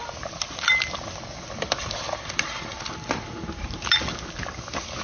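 Metal ladle clinking against the pot and a ceramic bowl while soup is ladled out, with two sharp clinks, about a second in and about four seconds in, and a few lighter taps.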